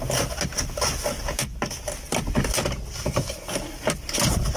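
Irregular clicks and light knocks of hands working at a car's plastic dashboard trim panel, with sharper knocks about one and a half seconds in and again near the end.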